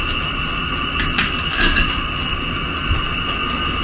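A few light clicks of a fork against a china plate, about one and a half and two seconds in, over a steady faint high whine.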